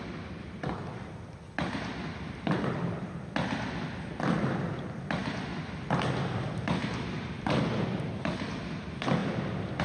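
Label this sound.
marching footsteps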